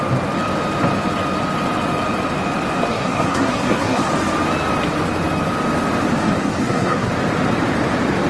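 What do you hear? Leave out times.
Hitachi Zaxis 350 LCN excavator's diesel engine and hydraulics running steadily as it digs and swings, with dump truck diesels running alongside. A steady whine sits over the engine noise, and a few short clatters break in.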